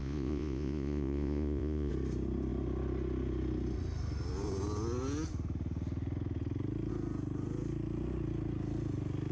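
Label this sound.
ATV engine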